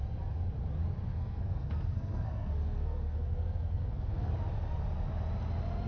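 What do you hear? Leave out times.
Onboard sound of a motorcycle riding at low speed: a steady, low engine hum mixed with wind rumble.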